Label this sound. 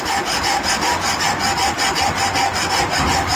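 file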